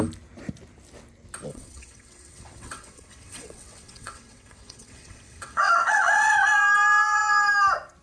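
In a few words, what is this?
rooster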